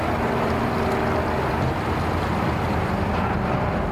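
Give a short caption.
Engines running steadily: a low, even hum from the pickup and boat at the launch ramp, with no change in pace.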